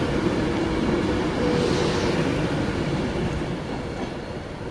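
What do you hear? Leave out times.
Alstom Class 390 Pendolino electric train rolling past at low speed as it departs, a steady rumble of wheels on rails with a constant hum.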